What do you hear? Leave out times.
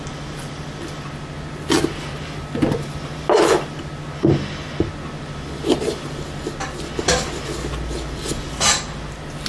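A kitchen knife knocking and cutting on a plastic cutting board in irregular strokes as strawberries are hulled, over a faint steady hum.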